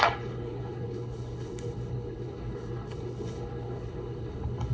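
A kitchen knife chops through a jalapeño pepper and hits the laminate countertop with one sharp knock right at the start, followed by a few faint clicks as the knife and pepper pieces are handled on the counter, over a low steady hum.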